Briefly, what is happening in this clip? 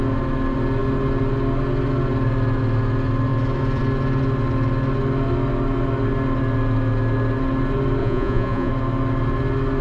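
Ship's deck crane machinery running steadily: a loud, unbroken drone at a fixed pitch, heard from inside the crane's operator cabin.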